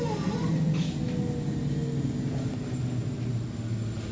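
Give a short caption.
Tokyo Metro 07 series train's VVVF inverter and traction motors whining, several tones sliding steadily down in pitch over a running rumble as the train slows under braking.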